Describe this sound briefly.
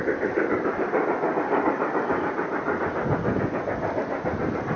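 Narrow-gauge steam locomotives working hard upgrade.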